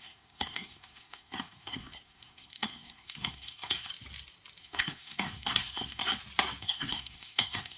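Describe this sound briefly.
Künefe frying and sizzling in an aluminium künefe plate on the hob.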